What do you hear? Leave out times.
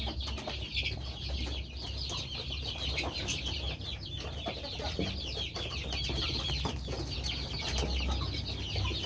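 Flock of ayam kampung (Indonesian native chickens) in a coop: constant high-pitched peeping and clucking.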